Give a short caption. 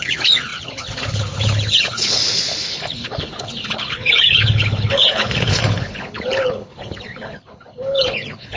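Budgerigars chirping in many short, sharp calls.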